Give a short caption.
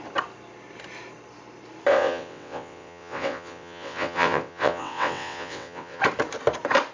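Plastic shell of an iPulse jukebox being handled and pressed back together during reassembly: irregular clicks, knocks and scrapes of hard plastic parts.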